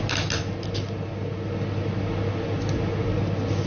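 Clear adhesive tape pulled and torn off a roll in a few short, sharp rips near the start, then faint paper handling near the end as a paper frame is lifted and taped down.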